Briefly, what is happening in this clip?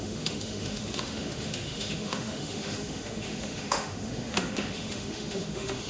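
Small scattered clicks and rustles of wires being handled and worked out of the screw terminals of a 3D-printer mainboard, over a steady low hum.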